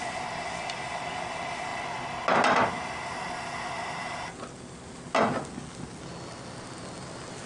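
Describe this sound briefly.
Omelette frying in a non-stick pan over a gas burner.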